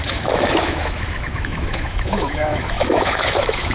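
Water splashing and sloshing beside a fishing boat, with a splash near the start and another about three seconds in, over a steady low rumble of wind and boat.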